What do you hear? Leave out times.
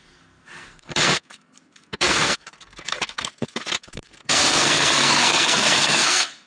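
Cordless drill boring out holes in an aluminum bulkhead for snap bushings, running in two steady bursts.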